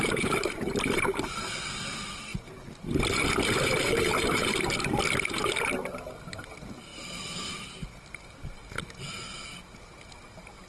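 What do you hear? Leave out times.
Scuba diver breathing through a regulator underwater.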